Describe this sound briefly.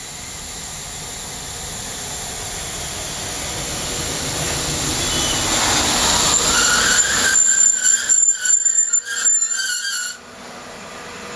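DB class 110 electric locomotive hauling regional passenger coaches past at close range.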